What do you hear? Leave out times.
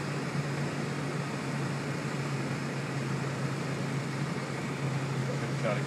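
Single-engine light aircraft's piston engine and propeller running steadily, heard from inside the cockpit with airflow noise over the cabin.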